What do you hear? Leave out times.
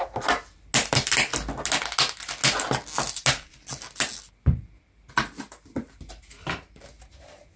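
Makeup items set down and slotted into a bamboo organizer on a desk: a run of light clicks and taps of plastic tubes and brushes on wood.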